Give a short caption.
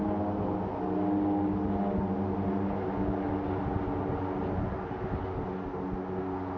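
IA-58 Pucará's twin Turbomeca Astazou turboprop engines and propellers running as the aircraft comes in low on approach with gear down.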